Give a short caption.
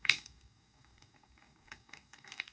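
Glossy slime handled by hand: stretched, pulled and pressed, giving scattered sticky crackles and pops in short clusters, with a few sharp clicks.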